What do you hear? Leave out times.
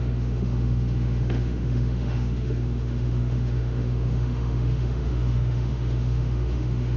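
Steady low electrical hum, like a motor or appliance running, with a few faint clicks and knocks.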